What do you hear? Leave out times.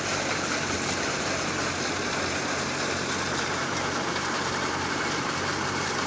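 Fiat 480 tractor's three-cylinder diesel running steadily under load, driving a belt-and-pulley wheat thresher by its PTO shaft, with the thresher running flat out as grain and straw pass through. The load is heavy because the wheat is damp.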